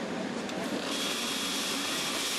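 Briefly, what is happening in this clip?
Countertop blender puréeing a mango sauce.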